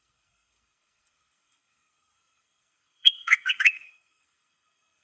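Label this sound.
bulbul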